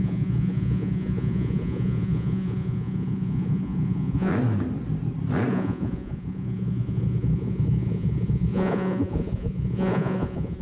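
2019 Yamaha XSR900's three-cylinder engine idling through an aftermarket exhaust and blipped four times: two quick revs about four and a half seconds in, and two more about eight and a half to nine and a half seconds in.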